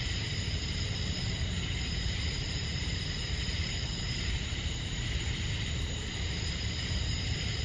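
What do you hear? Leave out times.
A night chorus of crickets and other insects: several steady, overlapping high trills.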